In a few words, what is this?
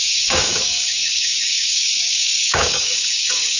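insects, chopping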